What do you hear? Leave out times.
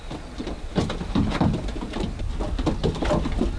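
Adana pigeons cooing inside a loft built into a van body, with scattered small clicks and shuffling.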